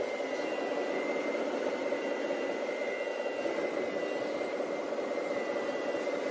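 Steady whine of radio-controlled scale construction models' electric motors, with an excavator working above a scale MAN TGA dump truck.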